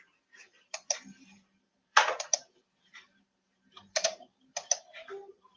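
Typing and clicking on a computer keyboard, in short irregular clusters of sharp keystrokes, over a faint steady hum.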